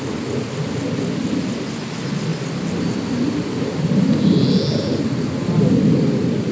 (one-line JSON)
{"title": "knaphochscheid, hill, morning wind", "date": "2011-08-10 23:02:00", "description": "In the morning time on a hill close to the village Knaphochscheid. A mellow wind moving the trees accompanied by cicades, birds and bee sounds and a plane crossing the sky.\nKnaphoscheid, Hügel, Morgenwind\nMorgens auf einem Hügel nahe des Dorfes Knaphoscheid. Ein sanfter Wind bewegt die Bäume, begleitet von Zikaden, Vögeln und Bienen und ein Flugzeug überquert den Himmel.\nKnaphoscheid, colline, vent du matin\nLe matin, sur une colline proche du village de Knaphoscheid. Un vent doux fait bouger les arbres, accompagné du bruit des cigales, des oiseaux et des abeilles, avec un avion qui traverse le ciel.\nProject - Klangraum Our - topographic field recordings, sound objects and social ambiences", "latitude": "50.02", "longitude": "5.97", "altitude": "391", "timezone": "Europe/Luxembourg"}